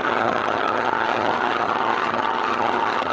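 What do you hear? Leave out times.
Motorised noodle-sheeting machine running steadily, its gears and steel rollers pressing a sheet of yellow noodle dough, with an unbroken mechanical drone and a few steady tones.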